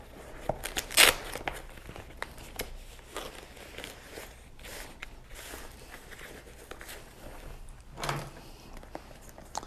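Rustling and crinkling of a thin nylon pouch and backpack fabric as booklets and a journal are pushed in, with scattered small knocks. A sharper rustle comes about a second in.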